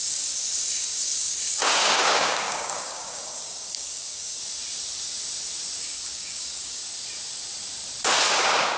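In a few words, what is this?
handgun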